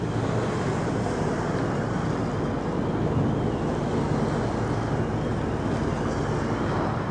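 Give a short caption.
Steady low drone of the Wightlink hybrid car ferry Victoria of Wight's engines as it passes close by, under wind on the microphone and wash of water.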